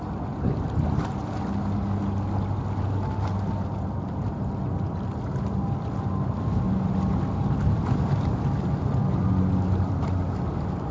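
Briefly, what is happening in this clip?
Jet airliner engines heard at a distance.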